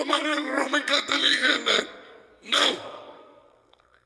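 A man talking into a headset microphone: about two seconds of continuous speech, then one short word near three seconds in, each trailing off with a little room echo.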